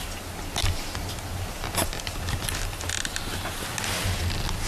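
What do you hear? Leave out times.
A cat rubbing up against the camera: a few sharp clicks and knocks.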